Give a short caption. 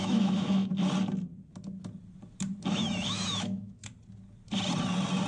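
Cordless drill boring a spade bit into wooden truck-bed planks, run in many short bursts that start and stop again and again.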